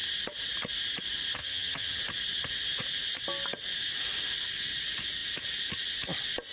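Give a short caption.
Wooden pestle pounding in a wooden mortar, crushing galangal and chilies into a paste.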